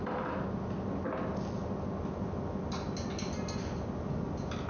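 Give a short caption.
Knocks and clicks from rope work on the wooden steps of an embarkation ladder.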